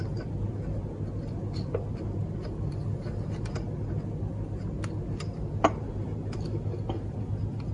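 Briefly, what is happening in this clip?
Scattered small clicks and rustles of hands fitting cables and the plastic display housing back onto an electric scooter's handlebar stem, over a steady low hum.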